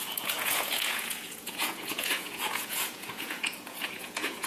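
Biting into and chewing a fried oyster po' boy: the crusty bread roll and fried oysters crunch and crackle in many small, irregular crunches.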